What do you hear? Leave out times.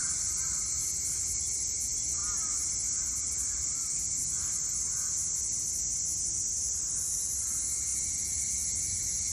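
Woodland ambience: a steady, high insect drone.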